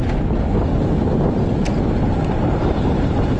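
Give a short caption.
Steady wind rush on a GoPro microphone while riding a Bajaj Pulsar NS200 motorcycle, with the bike running underneath it.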